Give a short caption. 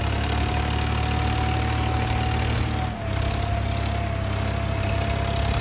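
Swaraj 963 FE tractor's diesel engine running steadily while working a field with a mounted plough, with a steady whine over the engine note.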